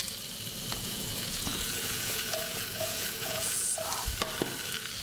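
Green asparagus and morels sizzling in butter and olive oil in a frying pan as the pan is swirled and tossed. A few short squeaks come about halfway through.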